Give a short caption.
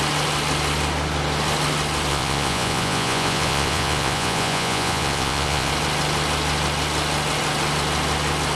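Idling diesel engine of a stationary passenger train.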